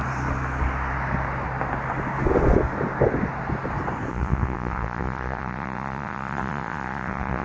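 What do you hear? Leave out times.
Road traffic on a bridge.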